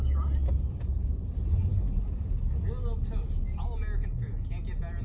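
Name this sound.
car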